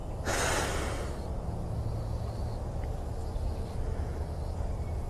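A horse blowing out one short snort about half a second in, over a faint steady outdoor background.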